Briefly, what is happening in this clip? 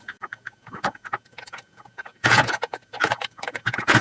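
Irregular light clicks, taps and rattles of a Zebra GK420d label printer's plastic frame and parts being handled while its cable is disconnected and wires are freed.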